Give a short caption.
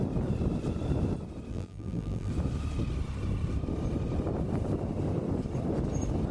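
Triumph Tiger 800 XCx's three-cylinder engine running under way on a rough dirt track, mixed with wind rushing over the helmet-mounted microphone.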